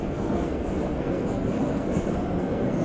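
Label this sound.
metro train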